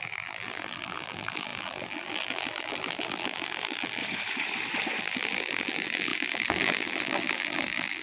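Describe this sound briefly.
Water gushing from the outlet of a black plastic pipe fed by a compressor-based borewell pump, splashing onto bare soil.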